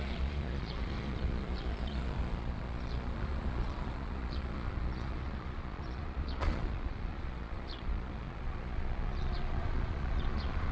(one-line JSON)
{"title": "Sec., Zhongshan Rd., 宜蘭市南津里 - under the railroad tracks", "date": "2014-07-26 11:27:00", "description": "under the railroad tracks, Traffic Sound, Birds, Trains traveling through\nSony PCM D50+ Soundman OKM II", "latitude": "24.73", "longitude": "121.77", "altitude": "7", "timezone": "Asia/Taipei"}